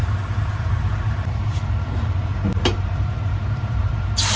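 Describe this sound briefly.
Sugar and water heating in an aluminium saucepan on a gas stove.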